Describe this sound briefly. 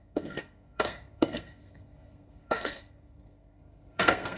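A utensil clinking and scraping against a plate, about six short strokes.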